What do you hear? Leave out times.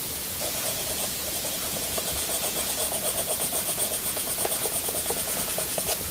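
Orange Crayola coloured pencil shading on paper, held flat and rubbed in quick, even back-and-forth strokes.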